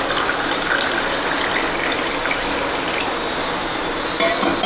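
Chilled water poured in a stream into a glass tumbler, a steady soft splashing as the glass fills. A few light clicks come near the end.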